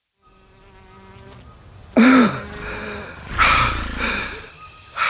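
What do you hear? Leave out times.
Sound-designed jungle ambience.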